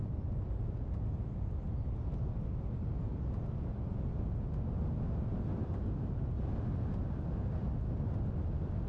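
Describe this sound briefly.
Car being driven, heard from inside the cabin: a steady low rumble of tyres and engine.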